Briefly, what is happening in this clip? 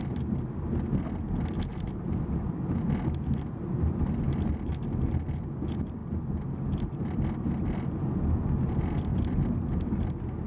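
Car driving on a city road, heard from inside the car.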